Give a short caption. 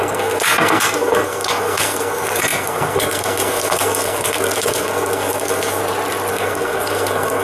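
Egg frying in a nonstick frying pan, sizzling and crackling steadily.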